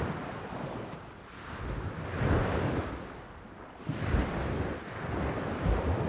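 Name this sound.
ocean waves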